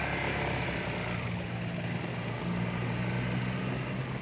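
Small motor scooter engine running steadily at low speed, a continuous low hum.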